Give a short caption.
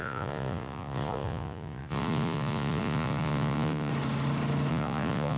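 Two drag-race launches by pairs of muscle cars. Engines hold steady revs on the line.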